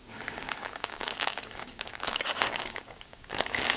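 Clear plastic bag of DMC embroidery floss skeins crinkling faintly and irregularly as it is handled.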